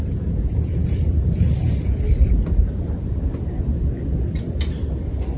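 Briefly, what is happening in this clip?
Insects buzzing steadily at a high, even pitch over a faint low rumble.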